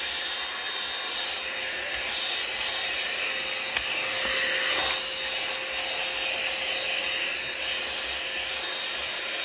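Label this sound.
vacuum cleaner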